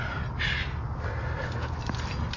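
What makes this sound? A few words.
crow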